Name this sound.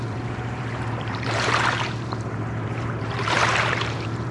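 waves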